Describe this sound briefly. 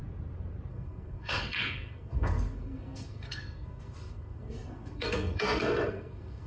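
Snooker balls.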